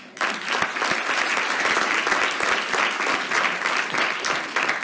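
Audience applauding: many people clapping together, breaking out about half a second in.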